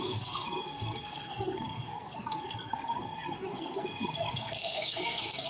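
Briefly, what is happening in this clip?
Heavy rain pouring on garden plants and a tiled courtyard floor, an even hiss of falling water with small drips and splashes.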